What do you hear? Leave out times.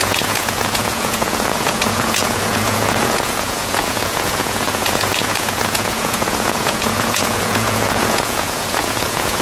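Steady rain pattering on a tent's fabric roof.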